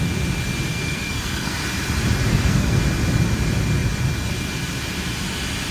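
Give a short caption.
Jet engine mounted on a jet truck, running steadily at high power. A steady high whine rides over a deep, rough rumble.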